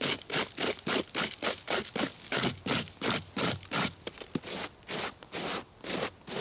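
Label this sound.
stick scraping ground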